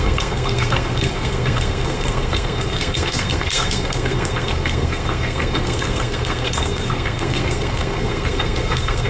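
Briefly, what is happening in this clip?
A kitten mewing over and over.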